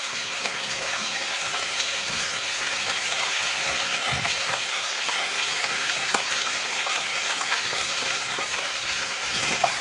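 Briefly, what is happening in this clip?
Soya chunks deep-frying in hot oil in a kadai, a steady crackling sizzle.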